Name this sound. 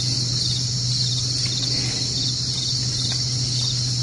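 insects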